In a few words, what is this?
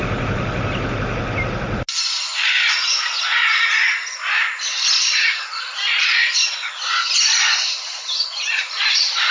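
macaw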